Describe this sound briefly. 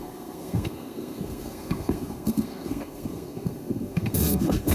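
Plastic heater cover being pushed and worked onto the diesel heater's casing: scattered clicks, knocks and scrapes as it refuses to seat.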